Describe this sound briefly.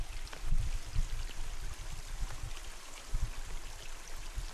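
A woodland stream running, a steady rushing hiss, under irregular low rumbling on the microphone.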